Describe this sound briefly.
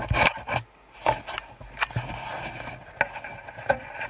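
Footsteps scuffing and scraping over dry grass, loose rock and patchy snow on steep ground, mixed with rubbing and knocking noise close to the microphone.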